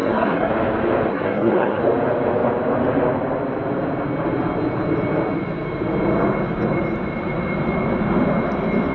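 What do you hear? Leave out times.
Jet engine noise from a formation of four Sukhoi Flanker twin-engine fighters flying overhead: a loud, steady rush.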